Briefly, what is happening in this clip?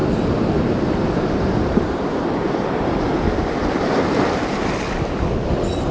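Sea surf breaking and washing over boulders: a steady, dense rushing.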